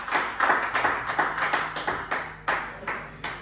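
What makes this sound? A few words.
clapping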